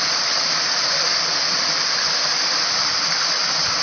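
Steady rush of a small waterfall pouring into a rock pool.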